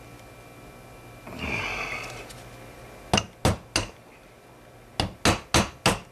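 Hammer tapping a nail used as a punch against a pin seized by corrosion: two sets of three sharp metallic taps about a second apart, after a short rustle of handling. The pin isn't budging.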